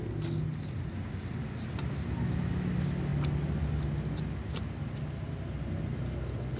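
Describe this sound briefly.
A steady low rumble, with a few scattered small clicks as several cats chew pieces of food.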